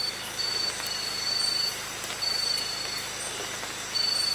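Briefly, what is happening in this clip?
Night insect chorus in tropical rainforest.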